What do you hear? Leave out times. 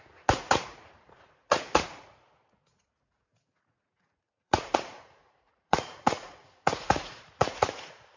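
Pistol fire on a timed practical-shooting stage: shots in quick pairs and strings of three or four.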